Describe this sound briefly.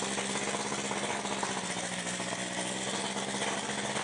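A Polaris side-by-side's motor running hard at a steady high pitch while the machine works in a deep mud pit.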